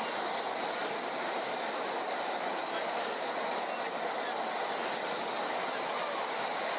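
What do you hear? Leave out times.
Vintage New York City Subway 'Arnine' (R1–R9 series) car running along the track, heard from inside: a steady loud rumble and rattle of wheels and car body.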